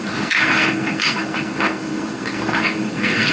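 A child's hands handling wooden toy train track and trains: a few short clicks and rustles, the two sharpest about half a second in and a second in, over a faint steady hum.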